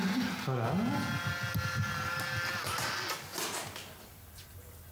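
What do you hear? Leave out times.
A woman's voice briefly saying 'voilà'.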